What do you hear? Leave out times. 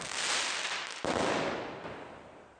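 Weco Superfly consumer fireworks battery (45 shots, 20 mm calibre) firing: quick runs of launch thumps and star bursts in uneven waves, with crackling glitter.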